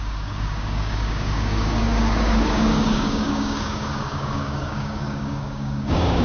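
Heavy truck driving past on a wet road: tyre hiss on the wet asphalt over a low engine drone, swelling and then easing off. About five and a half seconds in it cuts suddenly to a steady rush of wind on the microphone.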